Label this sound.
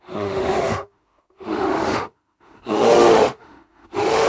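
bear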